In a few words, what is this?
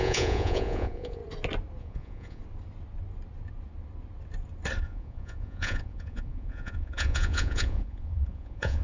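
phone handling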